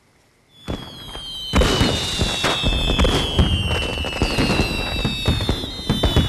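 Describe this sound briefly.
Aerial fireworks going off: after a moment of near silence, a dense run of crackles and bangs with several long whistles gliding slowly down in pitch.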